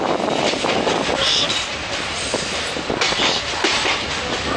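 Passenger train running along the track, heard from an open coach door: steady rumble and rattle of wheels on rails, with two sharp metallic clacks about three and four seconds in as the wheels cross rail joints or points, and a brief high squeal about one and a half seconds in.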